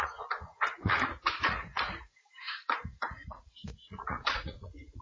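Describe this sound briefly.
Weaned pigs moving about a pen with a slatted floor: frequent, irregular knocks and thuds.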